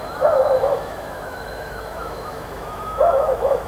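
Dogs barking in alarm at fireworks: two short bursts of several quick barks, about half a second in and again near the end.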